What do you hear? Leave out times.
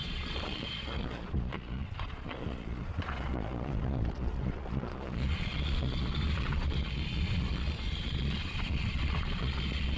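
A mountain bike ridden over a dirt singletrack: wind buffeting the microphone with a constant rumble, over the tyres rolling on dirt and rocks and short rattles and knocks from the bike over bumps.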